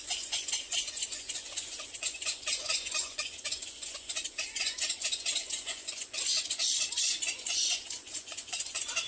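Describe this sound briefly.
Little egret nestlings' faint, rapid ticking and chattering calls, mixed with rustling in the twig nest, coming and going in short bursts.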